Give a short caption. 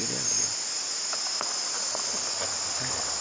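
Night chorus of crickets and other insects: a steady high-pitched trill.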